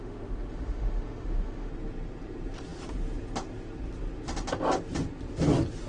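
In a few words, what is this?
handling noise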